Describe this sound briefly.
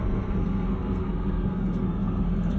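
Steady low rumble of a moving vehicle's engine and tyres, heard from inside the cab.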